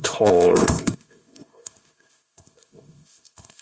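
A man's voice for about the first second, then faint, scattered clicks of typing on a computer keyboard.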